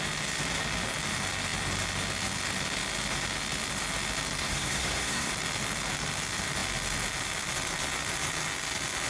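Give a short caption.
MIG welding arc running steadily without a break: a continuous sizzling crackle as the student lays a fillet weld bead.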